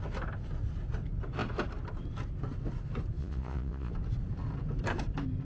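Scattered light clicks and knocks from hands pulling at a pickup's grille and headlight trim to work them loose, over a steady low rumble.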